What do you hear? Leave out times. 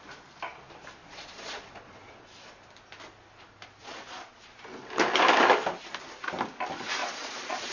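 Plastic toy push lawn mower rolling on carpet with scattered clicks and rattles.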